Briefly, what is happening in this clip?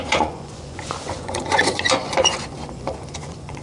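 Milwaukee cordless drill driving a screw into the condenser's sheet-metal panel to fix the new contactor in place, run in a series of short trigger bursts and one longer run, its motor whine rising and falling, until the screw is tight. Light clicks and rattles of the tool and parts being handled come before it.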